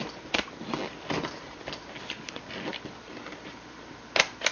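Scattered light clicks from the plastic collars and switches of a DeWalt 20V MAX cordless hammer drill being turned by hand, with two sharper clicks near the end.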